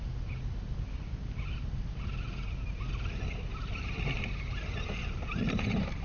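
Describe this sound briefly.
Electric motors and gears of 1/10-scale Axial SCX10 RC crawler trucks whining as they drive through wet mud, coming and going as the trucks pass.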